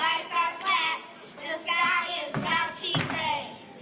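A group of young girls' voices singing together in short rhythmic phrases, with a few sharp hand claps cutting in: once about a second in and twice more in the second half.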